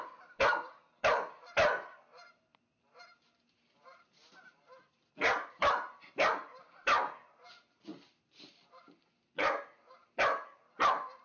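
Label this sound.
dog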